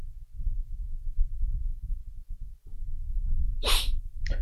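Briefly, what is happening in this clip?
A low rumble.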